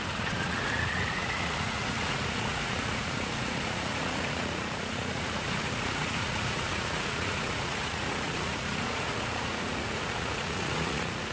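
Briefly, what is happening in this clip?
Ilyushin Il-14's Shvetsov ASh-82T radial piston engine running steadily just after being started, its propeller turning.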